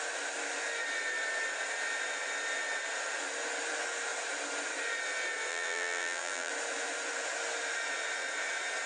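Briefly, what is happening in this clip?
High-speed motor of a homemade drill press spinning a straight fluted bit, milling a pocket into plywood, with a steady whine.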